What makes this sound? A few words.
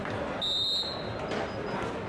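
whistle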